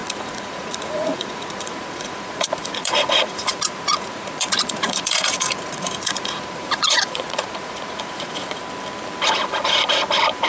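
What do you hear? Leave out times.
Irregular clicks, taps and light rattles of hands fitting the drive belt and small hardware on a 3D-printed CNC machine, with a faint steady high tone underneath.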